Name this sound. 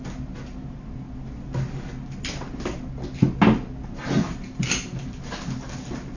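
card box handling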